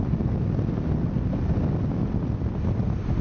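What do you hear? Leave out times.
Wind buffeting the microphone over the running outboard motor and rushing water of a boat under way at speed.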